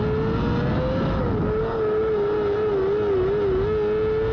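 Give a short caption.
Non-wing micro sprint car's 600cc motorcycle engine running at high revs, its pitch wavering quickly up and down with the throttle.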